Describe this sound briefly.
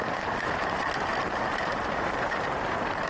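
Trek 4900 mountain bike rolling over a gravel forest road, heard close from the handlebars: a steady rumble and rattle of tyres on gravel and the bike shaking, with a few sharp knocks from bumps.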